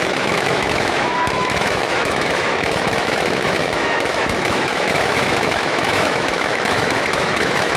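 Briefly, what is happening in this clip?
Fireworks packed in a burning Dussehra effigy crackling and popping without a break, in a dense, loud barrage.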